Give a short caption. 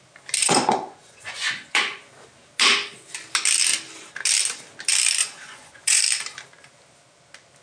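Socket ratchet clicking as it turns out cylinder head bolts on a small diesel engine, in short runs of quick clicks broken by pauses while the wrench is repositioned.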